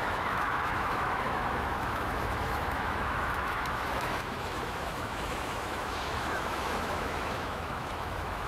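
Steady wind and surf on the beach, a continuous even rush with no distinct events.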